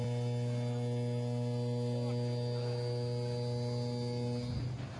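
A ship's horn sounding one long, steady low blast, which stops shortly before the end, giving way to a rushing noise.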